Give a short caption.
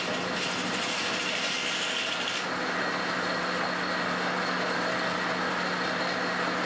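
The double-bladed circular headsaw of an old sawmill running and ripping a log on the carriage: a steady whine with the rasp of the blade through the wood.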